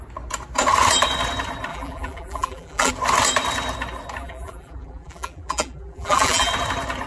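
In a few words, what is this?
generator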